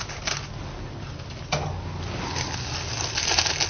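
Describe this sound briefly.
Foil instant-noodle seasoning sachets crinkling as they are cut open with scissors and squeezed out over a bowl of dry noodles.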